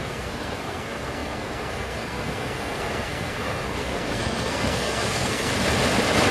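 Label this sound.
ocean waves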